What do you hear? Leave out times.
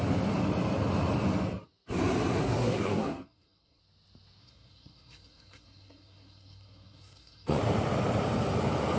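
Long-handled propane blowtorch firing a steady, loud flame onto eggs in a cast-iron skillet.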